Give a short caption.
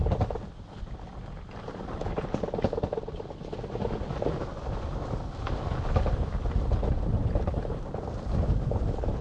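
Wind buffeting the microphone and tyres rolling over rough ground on a moving electric bike, a steady low rumble with scattered knocks from bumps.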